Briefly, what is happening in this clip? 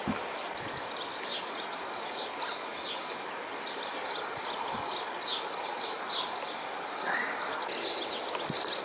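Outdoor ambience of small birds chirping rapidly and continuously over a steady background hiss, with a few faint knocks from hand work.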